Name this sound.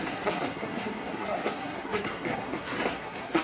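train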